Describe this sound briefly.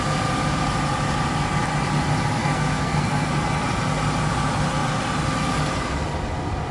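BMW E46 320's two-litre inline-six engine idling steadily.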